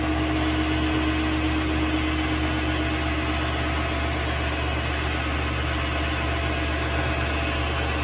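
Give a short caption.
Vevor MX 400 mini metal lathe starting up.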